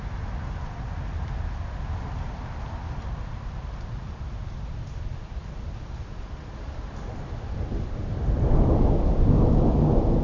Loughborough Junction, London, UK - summer storm london 2.30 AM
lying listening to a summer storm at half past 2 in the morning on World Listening Day 2014
Roland R-09HR, electret stereo omnis out an upstairs window onto back gardens in S London